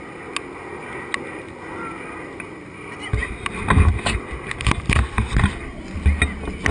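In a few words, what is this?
microphone noise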